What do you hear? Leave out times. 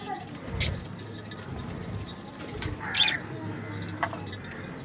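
Budgerigars chirping now and then, with a couple of sharp clicks and a brief flutter of wings.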